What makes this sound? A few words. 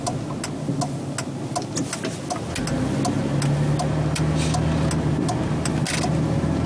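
turn signal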